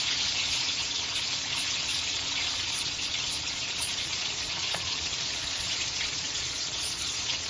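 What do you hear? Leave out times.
Battered chicken wings deep-frying in hot oil in a wok: a steady sizzle and bubbling, with now and then a light clink of the metal skimmer against the pan.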